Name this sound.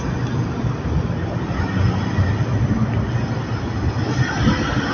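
car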